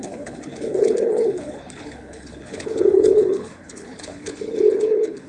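Fancy pigeon cooing: three low coos, about two seconds apart.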